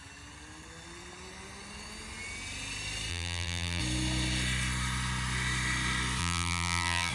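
XL Power Specter 700 electric RC helicopter spooling up on the ground. The Egodrift brushless motor's whine rises in pitch as the main rotor speeds up, growing steadily louder and levelling off about three and a half seconds in.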